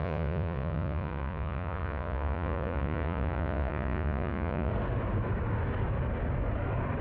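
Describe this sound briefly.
F-15 taking off in full afterburner, its twin Pratt & Whitney F100 turbofans a loud, steady rumble that fades slowly as it climbs away.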